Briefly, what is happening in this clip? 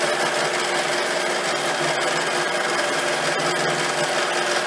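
Domestic sewing machine on a quilting frame, running steadily as it stitches free-motion stippling across a blanket.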